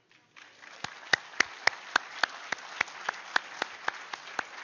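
Audience applauding, starting about half a second in. Above it, one pair of hands claps loudly close to the microphone, about four claps a second.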